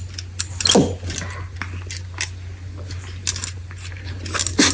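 Scattered faint clicks and taps of a white plastic tube and its fitting being handled and twisted by a capuchin monkey, with two louder sharp knocks about a second in and near the end, over a faint steady low hum.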